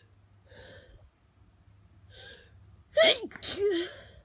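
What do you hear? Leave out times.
A person with hay fever sneezing: several short, breathy catches of breath build up.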